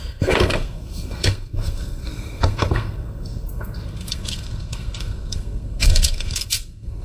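Wire strippers snipping and stripping insulation off the ends of small wires: a few sharp clicks and snips, the loudest about five and a half seconds in.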